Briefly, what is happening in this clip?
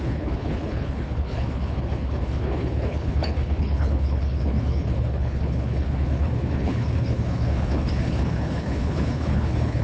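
Diesel locomotive engine running with a steady low rumble beside the coaches of a passenger train, with a few light clicks and clanks.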